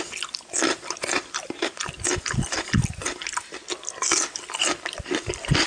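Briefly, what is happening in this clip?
Close-up crunching and chewing of raw baby carrots and celery sticks, a rapid run of sharp crisp crunches that comes in clusters with short pauses between bites.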